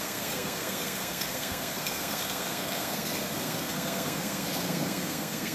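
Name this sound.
waterfall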